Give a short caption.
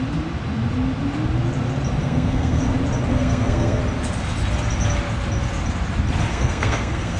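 Cabin ride noise of a New Flyer XT60 articulated electric trolleybus under way: a steady rumble from road and body.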